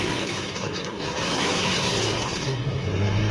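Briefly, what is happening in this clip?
Mattress tape-edge sewing machine running as it stitches binding tape around a mattress edge.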